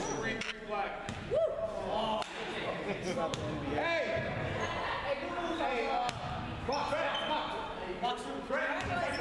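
Basketball bouncing on a hardwood gym floor, with sneakers squeaking during play, echoing in a large gym.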